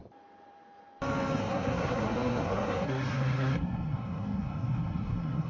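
Engines of heavy military trucks carrying multiple rocket launchers, running under way. The sound starts abruptly about a second in, with a steady whine that falls slightly. It changes to a lower drone a little past halfway and cuts off just before the end.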